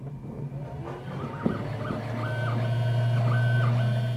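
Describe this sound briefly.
3D printer stepper motors running through moves: pitched whines that ramp up, hold and ramp down several times over a steady hum.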